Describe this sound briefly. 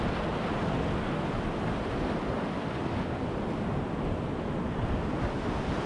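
Whitewater river rapids rushing, a steady loud noise of moving water.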